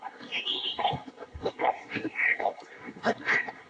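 Birds chirping in short, scattered calls.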